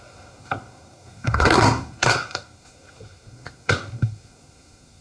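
Hands handling an opened plastic pre-workout powder tub: a few sharp clicks and knocks, with a short rustling noise about one and a half seconds in as the loudest sound.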